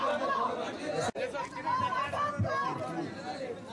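Several people talking over one another at close range in busy, overlapping chatter. The sound cuts out for an instant a little over a second in.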